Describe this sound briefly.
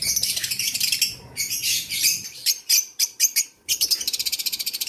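Hawk-headed parrot (red-fan parrot) chicks calling.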